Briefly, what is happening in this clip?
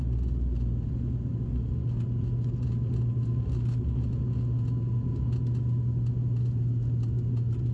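Cabin noise of a high-wing turboprop airliner at take-off power: a loud, steady propeller and engine drone.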